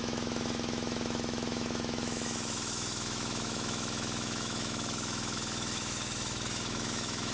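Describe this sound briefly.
Engine-driven homemade circular-saw sawmill running steadily while its big blade rips an old waru log into boards.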